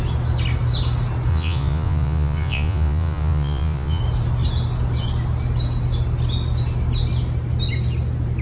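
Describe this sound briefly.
Songbirds chirping with many short, scattered calls over a steady low hum.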